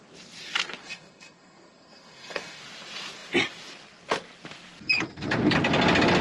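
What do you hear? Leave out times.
Handling sounds: paper rustling and a few light knocks on a camp table.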